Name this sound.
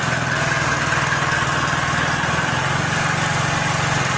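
scooter engine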